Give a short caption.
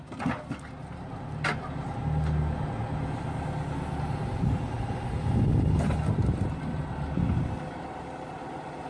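MTZ 952.3 tractor's diesel engine running as it drives the Palms timber crane, with knocks and clacks of birch logs handled by the grapple.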